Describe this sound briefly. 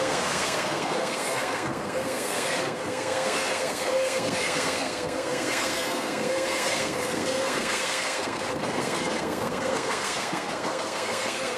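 Intermodal freight train passing close by, its cars loaded with highway trailers and containers: a continuous rush of steel wheels on rail with a regular clickety-clack of wheels over rail joints and a steady ringing wheel tone.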